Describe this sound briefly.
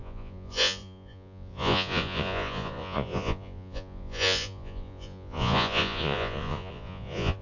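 A kraft paper bag crinkling as a hand digs into it and scoops out green coffee beans, with the hard beans rattling and clattering against each other. It comes in irregular bursts, about eight in all.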